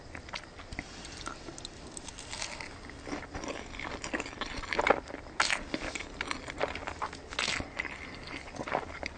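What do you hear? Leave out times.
Close-miked eating of mille crêpe cake: soft, wet chewing with many irregular sharp mouth clicks and smacks.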